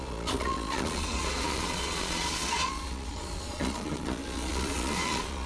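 Jack LaLanne Power Juicer, a centrifugal juicer, running steadily while pieces of fruit and vegetables are pushed down its chute, grinding loudly several times as each piece hits the spinning cutter.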